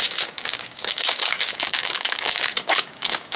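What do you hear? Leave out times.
A foil Yu-Gi-Oh booster pack wrapper crinkling and tearing as it is ripped open.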